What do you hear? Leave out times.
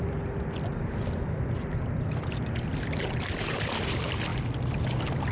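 Water splashing and sloshing at a float tube as a hooked largemouth bass is brought in.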